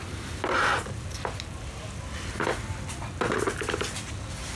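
Handling noise from cordless drills being moved about: scattered light clicks and knocks, with a short rustle about a second in and a cluster of clicks near the end.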